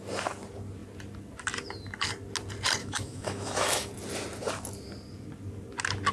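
Cartridges being pressed one at a time through the loading gate into the tube magazine of a Rossi R92 lever-action rifle in .357 Magnum: scattered sharp metallic clicks, a cluster about one and a half to two and a half seconds in and more near the end. The gate is stiff, the loading tight.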